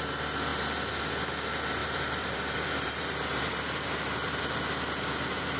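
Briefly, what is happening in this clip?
Caterpillar 3054 four-cylinder diesel engine just after starting.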